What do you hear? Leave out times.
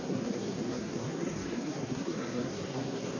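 Muddy floodwater rushing in a fast torrent down a street: a loud, steady rush of water.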